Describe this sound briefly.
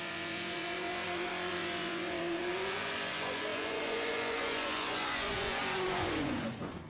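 A burnout car's engine held at high revs, spinning its rear tyres with a loud hiss of tyre noise over the engine note.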